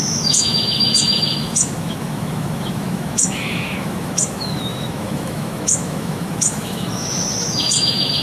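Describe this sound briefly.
Looped birdsong backing track.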